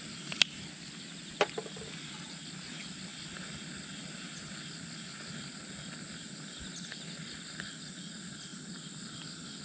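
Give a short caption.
Insects chirping steadily in the background.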